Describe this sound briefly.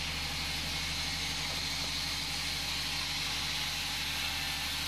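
Homemade band sawmill running steadily while its blade rips a log lengthwise: a constant low machine hum with a steady high whine on top, unchanged throughout.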